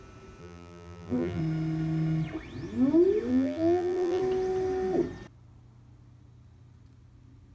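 Formlabs Form 2 resin 3D printer's motors moving the build platform during a print: a steady whine about a second in, then a whine that rises in pitch, levels off and stops abruptly about five seconds in.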